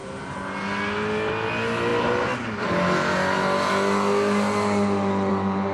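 Historic racing car engine at full throttle, climbing steadily in pitch, dropping back about two and a half seconds in, then holding a high, loud note.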